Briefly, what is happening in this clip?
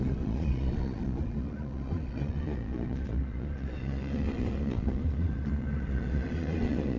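Long freight train's cars rolling past close by: a steady heavy rumble with the wheels clacking rhythmically over the rail joints.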